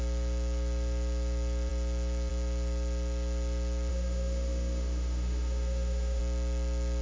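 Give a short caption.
Steady electrical mains hum with a ladder of steady overtones.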